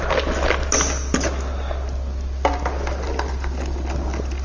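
A spatula scraping and clinking against a stainless steel mixing bowl while batter is poured out, with a few light clinks, the sharpest about half a second in with a short metallic ring.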